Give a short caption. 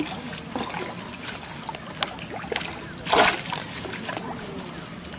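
Water trickling and dripping from a freshly lifted mesh lift net, with a few sharp splashes and slaps scattered through as small fish flap in the wet net.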